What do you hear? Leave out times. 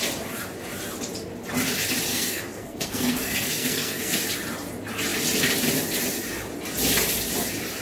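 Water spraying from a handheld bathing sprayer onto a wet dog's coat in a grooming tub, rinsing out shampoo. A continuous hiss of spray with a few brief dips.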